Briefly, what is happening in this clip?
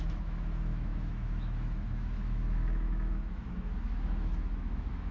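Truck engine idling with a steady low drone, heard from inside the service body.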